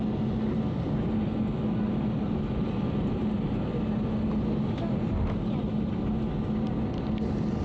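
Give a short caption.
Airbus A320 cabin noise while taxiing after landing: the jet engines at low power and the airflow make a steady rumble with a constant low hum.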